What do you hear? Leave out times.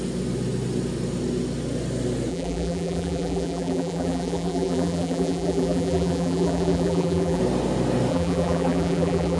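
Commercial lawn mower engine running steadily in the distance, growing gradually louder as the mower comes closer.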